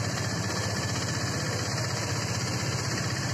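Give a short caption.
Steady running of vehicle engines as motorcycles and cars drive slowly through floodwater on a road, under a constant hiss of traffic noise.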